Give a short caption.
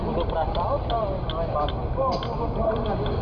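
Indistinct voices of people talking, over a steady low rumble of outdoor background noise.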